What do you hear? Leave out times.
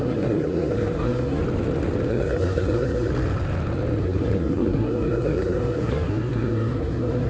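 Motor vehicle being driven, with steady engine and road noise.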